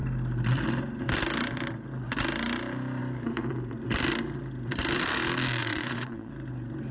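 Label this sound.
car engine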